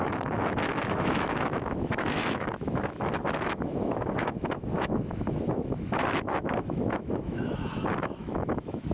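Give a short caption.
Snowstorm wind buffeting a mobile phone's microphone in gusts, loud throughout.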